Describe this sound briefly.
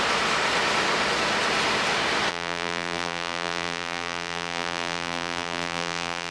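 Steady rushing noise of a motor launch under way: its engine drone mixed with water washing along the hull.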